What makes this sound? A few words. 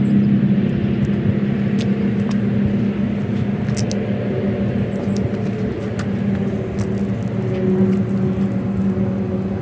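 machine hum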